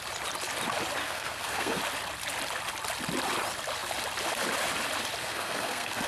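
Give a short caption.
Water splashing and sloshing as baby Asian elephants wade, kneel and roll in shallow muddy lake water.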